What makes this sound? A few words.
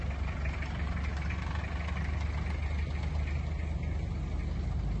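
truck engine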